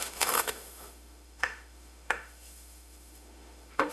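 Sugar container and measuring cup scraping and rattling as sugar is measured out. Scraping for the first second or so, two light clicks, then a harsher rasp from the container near the end, a terrible noise.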